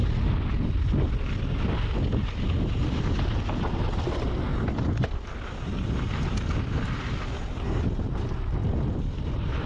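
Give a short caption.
Wind buffeting the microphone on a mountain bike descending a dirt trail, over the steady rush of tyres on dirt, with frequent short rattles and knocks as the bike runs over bumps.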